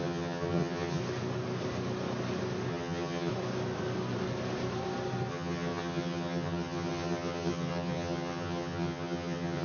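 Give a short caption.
Boat's engine running steadily under way, a constant drone with a steady hum, over a hiss of wind and water.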